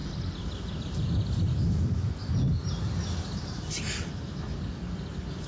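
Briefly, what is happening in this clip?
Outdoor ambience on a lawn: birds chirping faintly over a steady low rumble.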